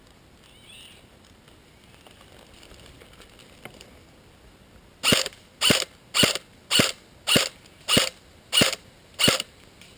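Airsoft electric rifle (AEG), a G&G CM16 Raider, firing single shots about four and a half seconds in: nine sharp reports about two a second, with a slightly longer gap before the last, laid down as covering fire.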